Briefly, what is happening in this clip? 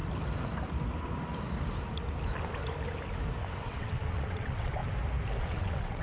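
Flowing river water with wind rumbling on the microphone, and a few faint ticks.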